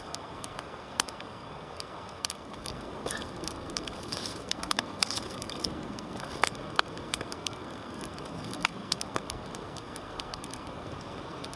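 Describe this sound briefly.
Wood campfire of freshly lit split kindling and firewood crackling and popping as it catches, over a steady rush of flame.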